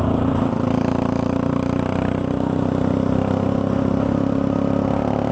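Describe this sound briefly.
Motorcycle engine running steadily under way, heard from the bike itself.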